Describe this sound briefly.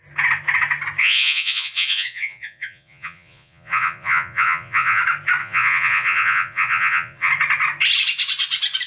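Caged yellow-vented bulbuls calling in a worked-up, rival-seeking state.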